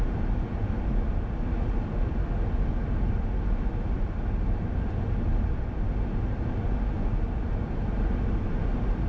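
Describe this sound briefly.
Car driving steadily at road speed: a continuous low rumble of tyres, engine and wind.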